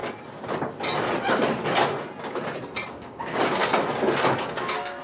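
Bronze church bells swinging in a wooden belfry frame, rung by hand with ropes and heard close up from inside the tower: loud, dense strikes come in uneven surges every second or two.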